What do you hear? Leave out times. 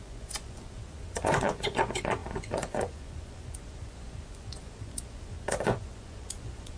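Small glass bottles and a dropper being handled on a tabletop.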